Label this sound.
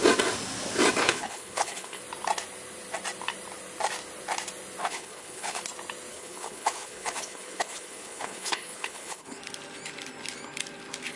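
knife chopping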